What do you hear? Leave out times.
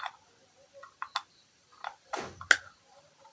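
Light plastic clicks and knocks as a miniature plastic toy pot and its lid are handled, the lid set on and lifted off.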